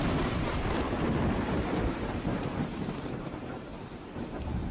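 Close lightning strike: a sudden, very loud thunderclap that rolls straight on into heavy rumbling thunder, with a few sharp crackles, easing slowly under rain before it cuts off abruptly near the end.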